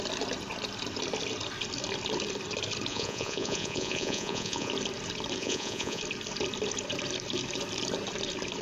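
Water running out of a white PVC pipe outlet and splashing into a small garden pond: a steady trickling, splashing flow with fine crackle.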